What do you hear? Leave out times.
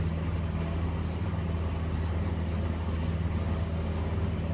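Steady low machine hum with an even hiss over it.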